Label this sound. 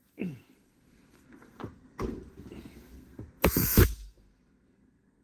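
air blow gun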